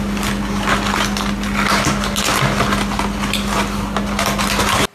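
Irregular light clicks and paper rustles of oatmeal packets being handled and sorted, over a steady low hum. The sound cuts off suddenly near the end.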